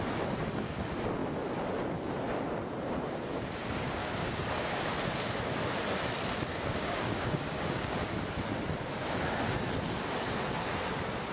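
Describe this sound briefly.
Lake Superior waves breaking and splashing on a rock shoreline, a steady rush of surf, with strong wind buffeting the microphone.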